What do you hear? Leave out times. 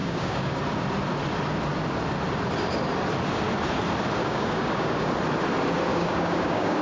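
Vehicle convoy engines and tyres rumbling steadily, echoing in a concrete tunnel.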